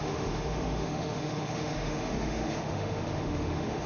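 Viking ride-on lawn tractor's engine running steadily, with no sharp events.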